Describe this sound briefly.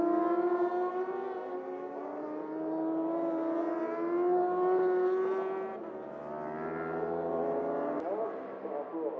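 Racing superbike engines at high revs as bikes pass one after another, their pitch climbing through the gears and dropping away, the sound swelling and fading several times.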